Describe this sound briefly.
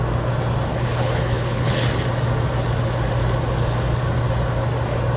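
Steady hum of a tabletop barbecue grill's overhead exhaust fan running.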